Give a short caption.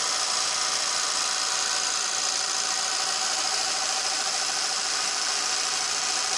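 Lathe spinning a rebuilt Lucas K2F magneto at top speed, about 2,500 rpm, on a test rig: a steady, even mechanical whir and hiss with no change in speed, the magneto sparking across its test plugs.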